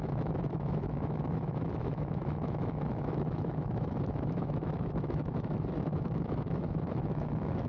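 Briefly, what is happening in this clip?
2022 Harley-Davidson Street Glide Special's Milwaukee-Eight 114 V-twin running steadily at cruising speed, with wind buffeting the microphone.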